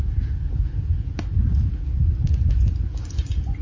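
Cooking oil poured from a plastic bottle onto a tawa, over a steady low rumble. There is a sharp click about one and a half seconds in and a few faint ticks later.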